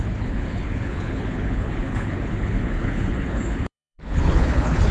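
Outdoor town ambience: a steady, low rumbling noise with no distinct events, broken by a brief complete silence about four seconds in.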